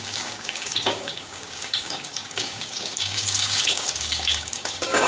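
Breaded risoles deep-frying in hot oil in a wok, sizzling steadily with many small crackles. A wire mesh strainer knocks against the wok as the rolls are lifted out, loudest about five seconds in.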